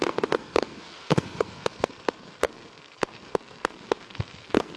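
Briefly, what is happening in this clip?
Fireworks going off in rapid succession: a dense, continuous stream of sharp pops and bangs as shots launch and burst, with several denser volleys along the way.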